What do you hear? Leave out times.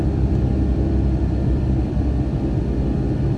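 Cabin noise of a Boeing 757-200 in the climb: its Rolls-Royce RB211 jet engines and the airflow make a loud, steady drone with several held tones.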